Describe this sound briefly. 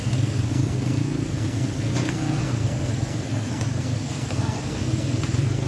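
Chapli kababs frying in a large shallow pan of deep, bubbling oil, sizzling steadily over a constant low rumble. Voices are faintly heard in the background.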